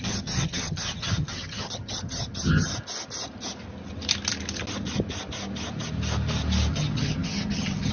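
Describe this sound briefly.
Aerosol spray paint cans hissing as paint is sprayed onto cast metal machine parts, starting and stopping between passes.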